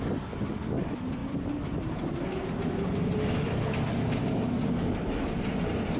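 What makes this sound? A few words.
streetcar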